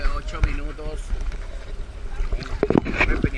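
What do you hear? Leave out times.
Indistinct voices of people talking in the water, over a low rumble of water and wind on the microphone. Water slaps against the camera housing in sharp hits.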